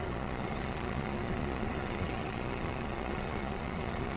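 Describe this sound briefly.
Hydrema 912ES articulated dump truck's diesel engine running steadily as the truck creeps along the track.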